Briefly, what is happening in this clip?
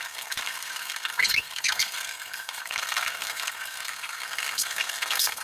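Plastic bag and crumpled packing paper crinkling and rustling as they are pulled out of a cardboard shipping box, with a few short squeaks.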